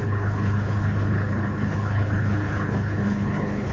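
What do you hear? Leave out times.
Gravely ZT XL-60 zero-turn mower's engine running steadily with the cutting deck engaged, a loud, even hum.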